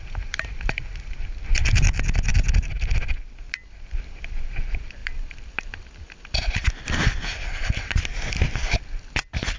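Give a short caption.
Rustling, scraping and clicks from a GoPro mounted on a Labrador retriever's back as she moves through dry leaf litter.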